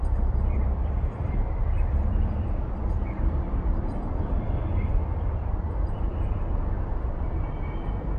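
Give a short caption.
Outdoor street ambience: a steady low rumble of wind on the microphone over a general hiss, with a few short, faint bird chirps.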